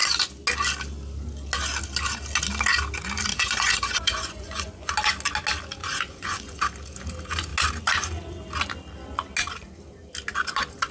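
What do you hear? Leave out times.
A spoon stirring beads and glitter through a clear slime liquid in a glass baking dish.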